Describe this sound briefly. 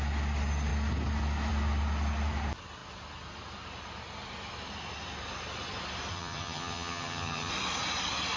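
Heavy diesel trucks passing on a two-lane highway. A tri-axle dump truck goes by first.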